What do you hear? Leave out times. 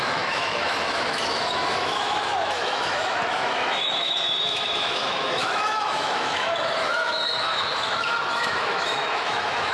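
Indoor basketball gym ambience in a large hall.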